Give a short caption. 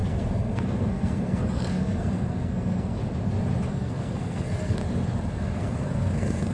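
Steady low rumble of a moving vehicle's engine and road noise, heard from inside the cabin while driving.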